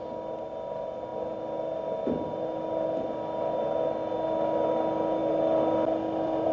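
Hydraulic power unit running with a steady hum and whine while hydraulic cylinders retract, getting slightly louder as it goes. A short low knock comes about two seconds in, and the sound fades out near the end.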